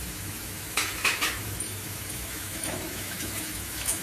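Tempering of onion, garlic and curry leaves sizzling in hot oil in a kadai, with a metal spatula clinking and scraping against the pan several times from about a second in as it is stirred.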